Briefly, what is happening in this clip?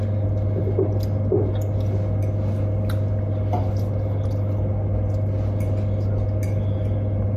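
Eating sounds at a table over a steady low hum.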